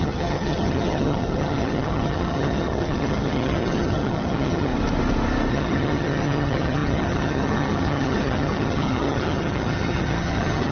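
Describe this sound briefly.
Quad bike (ATV) engine running steadily under way, heard from on board.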